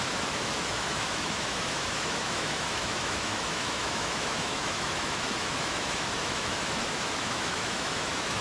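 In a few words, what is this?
rushing water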